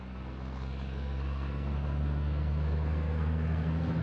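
Road traffic going by, led by the steady engine drone of a passing heavy truck, growing louder over the first couple of seconds and then holding.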